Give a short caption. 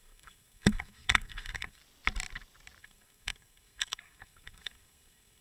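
Irregular clicks, knocks and crackling rattles picked up underwater by a fishing camera resting on the sea floor.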